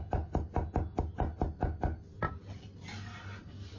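Chinese cleaver chopping garlic on a round wooden chopping block: about eleven quick, even chops, roughly five a second, mincing the cloves. The chopping stops about two seconds in, and a soft scraping follows near the end.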